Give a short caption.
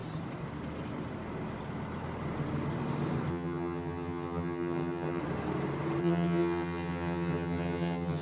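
Nissan Diesel KL-UA452KAN city bus heard from on board while driving.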